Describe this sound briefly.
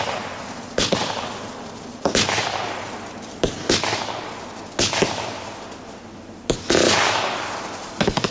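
Piromax Lynx 'silent fireworks' battery, a 36-shot 25 mm cake, firing shot after shot.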